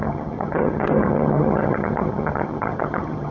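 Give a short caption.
Aerial firework shells bursting at a distance: a string of sharp bangs with smaller crackles and rumbles between them.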